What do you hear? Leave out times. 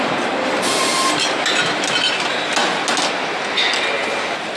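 Car assembly plant floor noise: a steady din of machinery with a few short hisses and several sharp knocks.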